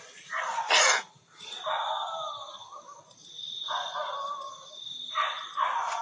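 A steady high-pitched insect trill, typical of crickets in night grass, with several short breathy noise bursts over it and one short sharp burst, the loudest sound, about a second in.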